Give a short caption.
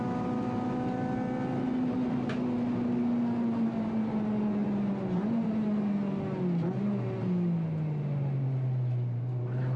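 Honda Civic EG race car engine at racing revs, heard from inside the cabin.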